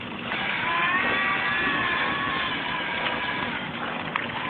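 Motor and propeller of an RC Snoopy Red Baron plane whining at a fairly steady pitch. The whine cuts out briefly at the start, weakens in the middle and picks up again near the end, with a single sharp click shortly before the end.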